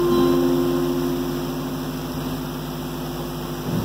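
Acoustic guitar's final strummed chord ringing out and slowly fading, with a faint steady electrical hum underneath.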